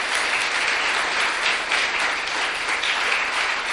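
Audience applauding steadily, a dense, even clapping from many hands.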